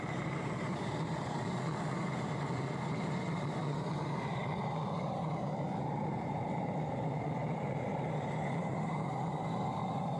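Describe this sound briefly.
High-velocity "Little Dragon" diesel burner firing into a small foundry furnace: a loud, steady rush of flame and air with a strong low hum, unchanging throughout.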